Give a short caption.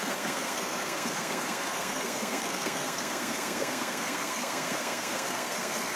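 A rocky stream running over stones and small cascades: a steady, even rush of water.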